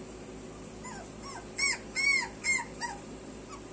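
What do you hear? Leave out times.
Puppy crying in high-pitched whimpers and yelps, in quick runs of cries with pauses between them.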